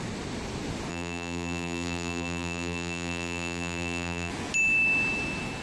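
Surf washing over shoreline rocks, a steady rush of water. About five seconds in, a single bright bell-like chime rings out, the loudest sound here, and fades within about a second.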